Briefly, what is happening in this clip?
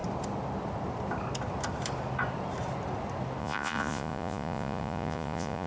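Small metallic clicks and taps of screws and a stainless transducer bracket being fitted against a boat's transom.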